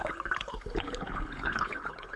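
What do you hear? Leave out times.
Scuba regulator exhaust bubbles gurgling and rushing past an underwater camera housing.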